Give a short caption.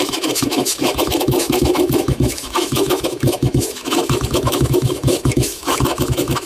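Ballpoint pen scratching on paper in many short, uneven strokes as letters are written by hand.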